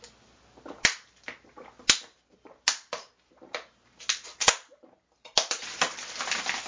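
Loud gulps from someone chugging a drink from a plastic bottle: sharp swallowing clicks about a second apart. From about five and a half seconds in, a denser stretch of rustling and handling noise takes over.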